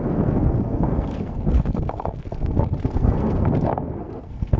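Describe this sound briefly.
Mountain bike ride noise on a rough dirt trail: tyres crunching over loose dirt and rocks, with the Specialized SX's chain and frame rattling and knocking on each bump, under rumbling wind on the microphone.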